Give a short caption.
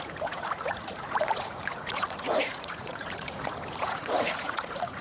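Small wind-driven waves lapping against a rocky lakeshore: faint, irregular little splashes over a soft steady hiss.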